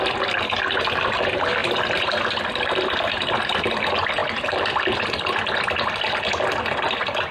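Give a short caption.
Tap water running into a basin in a sink while hands wash fish and squid in it, with steady splashing and sloshing.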